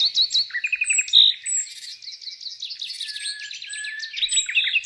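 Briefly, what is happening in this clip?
Songbirds singing: a continuous stream of chirps, rapid trills and short slurred whistles.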